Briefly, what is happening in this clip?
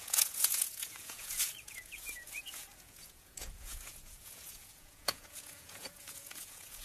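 Soil being scraped and packed by hand into a wooden adobe-brick mould, with a few light knocks of wood and dirt.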